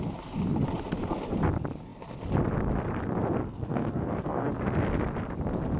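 Snowboard edge scraping and sliding over packed snow during a downhill run, rising and falling in swells about a second apart as the turns bite and release.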